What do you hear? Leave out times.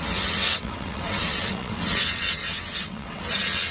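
Electric motor spinning an abrasive polishing wheel while metal is pressed against it, a steady rubbing grind. First a small part is held to the wheel.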